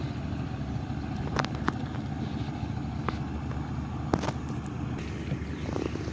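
A steady low rumble, with a few sharp knocks and clicks from the wooden boat and net gear.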